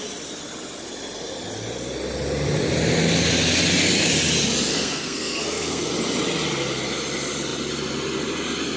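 New Flyer D40LF transit bus with a Cummins ISL diesel pulling away from the stop and accelerating past. The engine note rises as it speeds up, is loudest about two and a half to four and a half seconds in as the bus goes by, then runs steadier as it moves off.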